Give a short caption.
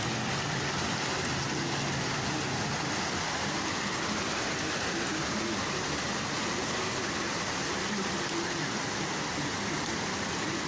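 Heavy rain pouring down in a steady downpour, a dense even hiss that does not let up.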